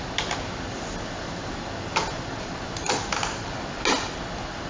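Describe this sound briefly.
Scattered clicks from computer input.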